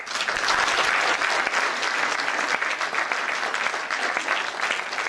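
Audience applauding. The clapping breaks out all at once and keeps up steadily.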